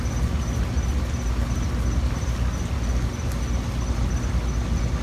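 An insect, likely a cricket, chirping steadily in a high thin pitch about three times a second, over a steady low rumble.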